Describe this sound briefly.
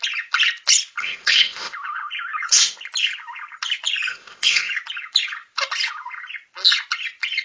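Budgerigars chattering: a continuous warbling of short chirps with sharp, louder squawks scattered through it.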